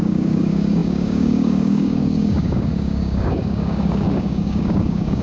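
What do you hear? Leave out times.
Enduro dirt bike engine running under load on a trail, its pitch rising and falling as the throttle opens and closes, with scattered clatter.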